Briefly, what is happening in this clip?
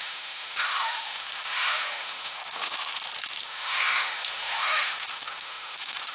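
Small metallic clicks and taps from hands and tools working on the turbocharger and its fittings, with a few short bursts of scraping and rubbing.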